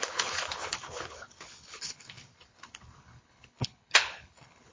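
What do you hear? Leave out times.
Scattered knocks, taps and scrapes from a plastic soap-pouring jug and utensils being handled on a work bench.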